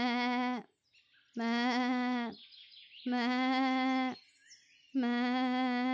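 A goat bleating four times in a row. Each bleat lasts about a second, with a slightly wavering pitch.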